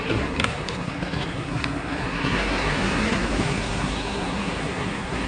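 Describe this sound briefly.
Road traffic noise of a busy street: vehicles running and passing.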